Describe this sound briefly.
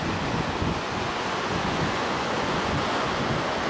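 Ocean surf breaking and washing up over a rocky cobble shore, its rush swelling and ebbing with each set of waves. Wind buffets the microphone.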